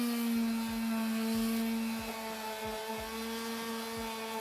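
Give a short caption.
Electric palm sander (a small triangular detail sander) running against a chalk-painted wooden table leg, sanding through the paint to distress the edges.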